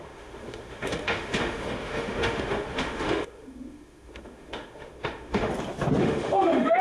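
A run of sharp thumps and knocks, then a man shouting near the end.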